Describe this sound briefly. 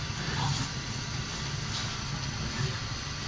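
A knife working along a salmon trout fillet on a plastic cutting board.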